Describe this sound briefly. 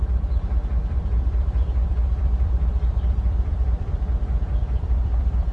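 The Rolls-Royce Silver Cloud II's 6.2-litre V8 idling steadily, a low, even rumble heard from inside the cabin.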